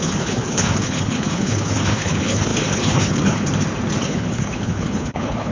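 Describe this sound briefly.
Steady hum and running noise of a light rail tram, heard from inside the driver's cab.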